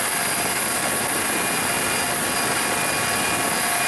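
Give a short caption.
Coast Guard HH-65 Dolphin helicopter running steadily: the twin turbine engines and rotors make a dense rushing noise with several steady whine tones.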